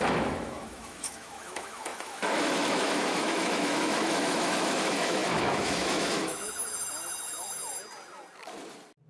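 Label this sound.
crowd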